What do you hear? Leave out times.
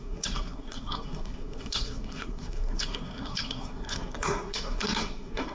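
Close-miked chewing and biting, with many short wet mouth clicks and smacks as someone eats.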